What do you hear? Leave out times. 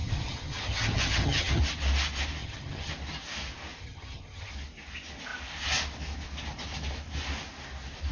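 Cotton towel rubbing a wet Yorkshire Terrier's coat dry: faint, scattered scuffing strokes over a low steady hum.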